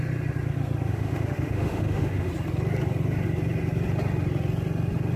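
Motorcycle engine running steadily while riding, a low even drone that eases off just after the end.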